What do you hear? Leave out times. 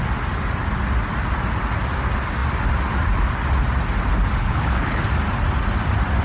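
Steady traffic noise from a nearby highway, with tyres and engines blending into one constant rush.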